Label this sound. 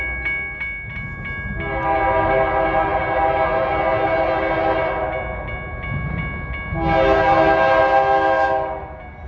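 train horn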